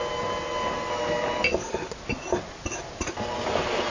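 Electric hand mixer motor humming on low speed as it blends flour into creamed butter. The hum drops out about a second in and a few sharp clinks follow, then the mixer starts up again near the end.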